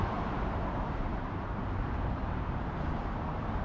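Steady noise of road traffic, a continuous wash of sound with no distinct passing vehicle standing out.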